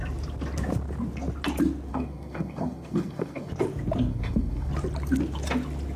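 Small irregular splashes and plops of water at the surface as something is drawn across it, the sharpest about one and a half seconds in, over a steady low hum.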